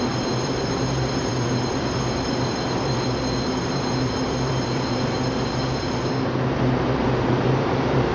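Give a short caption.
Taiwan Railways electric multiple unit standing at the platform with its onboard equipment running: a steady hum and rush of its air conditioning and auxiliary machinery.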